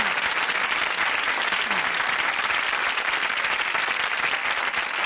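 Television studio audience applauding, steady, dense clapping.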